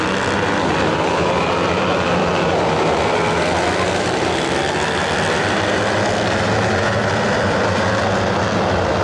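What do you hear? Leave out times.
Several JP250-class lightweight racing motorcycles running at high revs through a corner, many engine notes overlapping and rising and falling as the bikes shift gear and pass.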